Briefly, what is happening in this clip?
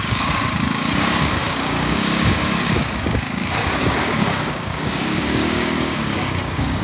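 Small dune buggy's engine running as it is driven, its pitch rising and falling a few times.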